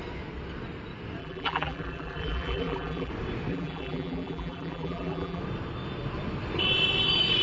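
Street traffic rumbling steadily, with one sharp knock about one and a half seconds in and a vehicle horn sounding near the end.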